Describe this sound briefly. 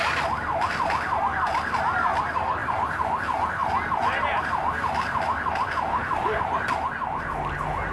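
Fire engine siren sounding a fast, continuous warble.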